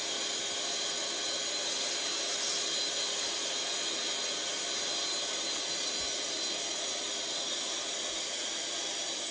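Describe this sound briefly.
Electric air pump running steadily, blowing air through a hose into a large vinyl inflatable.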